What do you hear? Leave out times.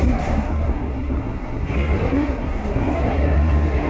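Shanghai Metro Line 10 train running at speed, heard from inside the passenger car: a steady low rumble of wheels on rail and running gear, with a few brief faint high-pitched noises now and then.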